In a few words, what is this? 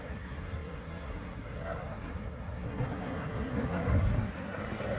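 wind and surf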